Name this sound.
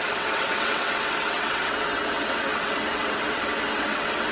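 woodworking machine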